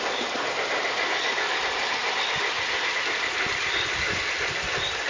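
Garden-scale model train running along its track, a steady rolling noise with a few low knocks from the wheels partway through.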